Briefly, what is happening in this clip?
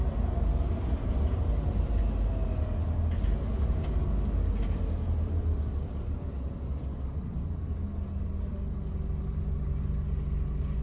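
Scania OmniCity diesel bus heard from inside the passenger saloon: the engine and drivetrain run with a heavy low rumble while under way.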